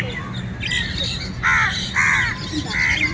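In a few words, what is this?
crow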